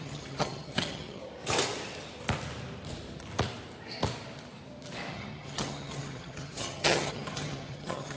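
Basketball bouncing on a hardwood gym floor: about nine sharp, irregularly spaced thuds as a player dribbles through a drill.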